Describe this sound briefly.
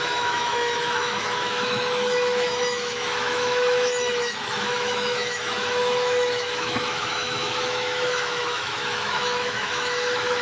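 Handheld trim router running at a steady high whine while its bit chamfers the edges of wooden leg pieces, with the rough rasp of the cut mixed in.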